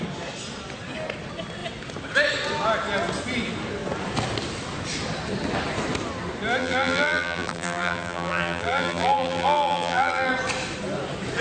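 Indistinct voices of spectators and coaches calling out during a judo bout, echoing in a gymnasium. Louder bursts of calling come about two seconds in and again in the second half.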